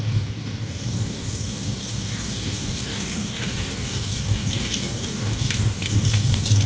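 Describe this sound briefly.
Kitchen tap running into a stainless steel sink, water splashing over hands as small bicycle pulley wheels are rinsed of degreaser in the stream.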